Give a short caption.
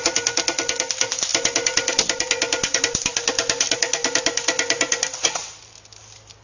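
CYMA AK-47 airsoft electric gun firing full auto.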